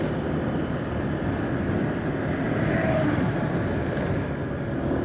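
Steady rumble of a moving road vehicle heard from on board: engine, tyres and wind running evenly at cruising speed on a paved highway.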